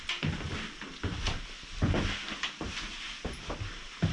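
Footsteps of people walking through a doorway and along a short passage, about two steps a second, with a few light knocks.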